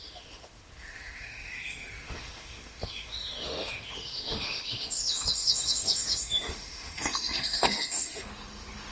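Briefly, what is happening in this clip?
Woodland birdsong: several small birds chirping and whistling.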